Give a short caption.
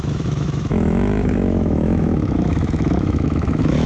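Dirt bike engine running steadily.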